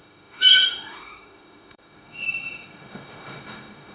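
Two high whistle-like calls. The first, about half a second in, is loud and short with a falling tail; the second, a little after two seconds, is a fainter, steady high peep.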